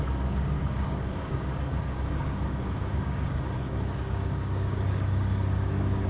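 A steady low motor hum with several held tones, and a fainter, higher held tone joining about four seconds in.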